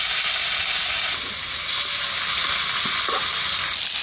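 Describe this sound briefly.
Fish steaks frying in hot mustard oil in a wok, sizzling. After a few light clicks.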